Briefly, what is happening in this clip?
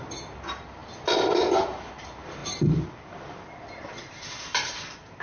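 A bowl and spoon being handled on a table: scattered clinks and knocks.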